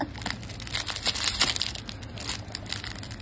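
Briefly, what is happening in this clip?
Dense, irregular crinkling and crackling of a small plush toy as a toy poodle bites and chews on it while a hand holds it to the dog's mouth.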